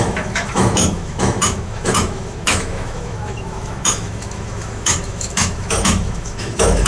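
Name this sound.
clicks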